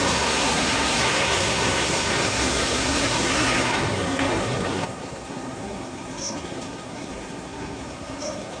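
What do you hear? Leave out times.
Antique sawmill's saw cutting a log on the carriage.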